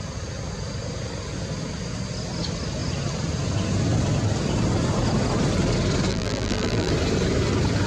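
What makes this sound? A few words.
engine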